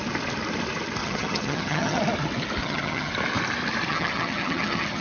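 Small hillside stream trickling over stones into a shallow pool: a steady, even rush of running water.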